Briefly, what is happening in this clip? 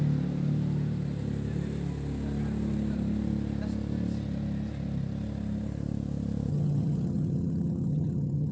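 Quad's engine running with a steady drone.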